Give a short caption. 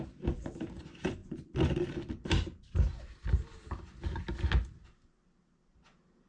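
Plastic pump-up garden sprayer being assembled and pressurized.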